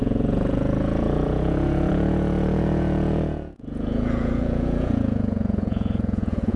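Yamaha Grizzly ATV's single-cylinder engine running while riding on a trail, its note shifting with the throttle. The sound drops out for a moment a little before three and a half seconds in, then picks up again.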